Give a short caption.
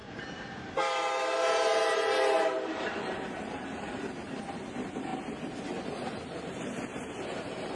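Norfolk Southern diesel freight locomotive sounding its horn in two blasts, a chord of several notes.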